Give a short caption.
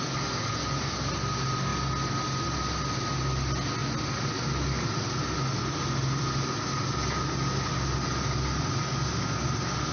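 Small drum coffee roaster running, with the stirring arms of its cooling tray sweeping roasted beans round in a steady rustling hiss over the machine's low motor hum and a steady high whine. The beans are at the cooling stage, just dropped from the drum.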